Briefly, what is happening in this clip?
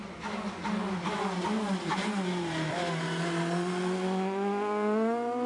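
Rally cars at full throttle on a tarmac stage, one car per shot across three cuts. Each engine climbs in pitch through a quick run of upshifts.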